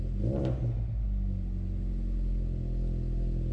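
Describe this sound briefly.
Honda Civic Type R (FK2) 2.0-litre turbocharged four-cylinder starting from cold.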